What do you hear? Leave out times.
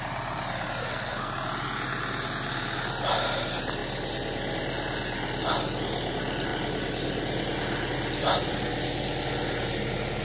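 Tractor engine running steadily as it pulls a trailed boom crop sprayer that is spraying, with an even hiss over the engine sound.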